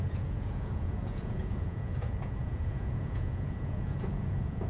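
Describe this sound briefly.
Loud, steady low rumble of street traffic and motorbike engines.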